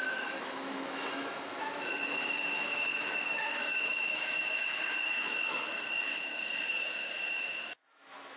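Tram running through an underground station and tunnel with its steel wheels squealing on the rails: a steady high screech over the rumble of the running gear. The screech grows stronger about two seconds in and cuts off abruptly near the end.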